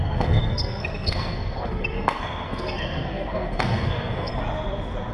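Badminton rally on an indoor wooden court: sharp racket-on-shuttlecock hits every second or so, mixed with short high squeaks of shoes on the floor, in a hall's echo.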